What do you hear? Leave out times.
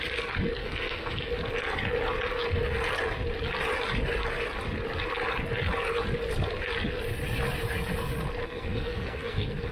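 Gravel bike rolling fast on a packed dirt road: a steady rumble of tyres on dirt with wind noise and a steady hum, broken by a few sharp knocks as the bike hits bumps.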